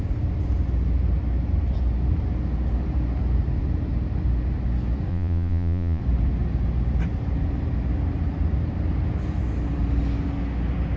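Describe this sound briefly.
Wind rumbling on a phone microphone over a steady low engine hum.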